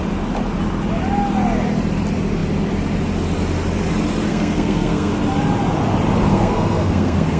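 Diesel bus engine idling steadily, a constant low hum under general outdoor traffic noise.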